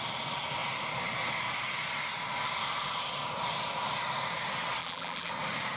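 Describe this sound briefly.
Eurofighter Typhoon fighter jet's twin EJ200 turbofan engines running: a continuous jet rush with a high steady whine.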